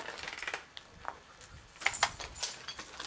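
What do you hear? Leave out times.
Footsteps crunching irregularly over a floor strewn with broken plaster and debris, with a dog making small sounds close by.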